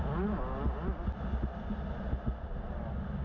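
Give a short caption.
Yamaha YZ125 two-stroke motocross engine revving up and down repeatedly under riding.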